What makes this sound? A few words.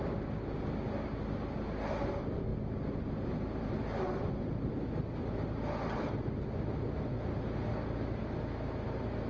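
truck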